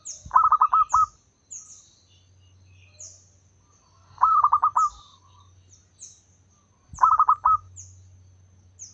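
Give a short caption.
Zebra dove cooing.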